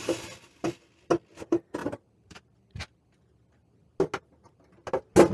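A small power screwdriver runs briefly while driving a screw into the slow cooker's steel base, stopping about half a second in. It is followed by a dozen or so scattered light clicks and taps, the loudest few near the end.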